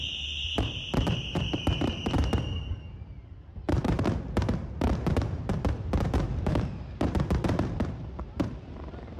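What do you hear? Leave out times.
Aerial fireworks shells bursting in rapid volleys of booms and crackles.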